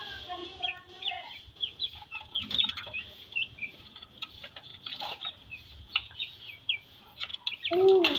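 Chickens feeding: soft, quick clucks and chirps with scattered faint pecking taps, then two louder clucks near the end.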